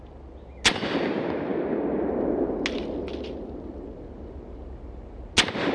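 Two shots from a Harrington & Richardson .32 ACP self-loading pistol, about five seconds apart, each followed by a long rolling echo.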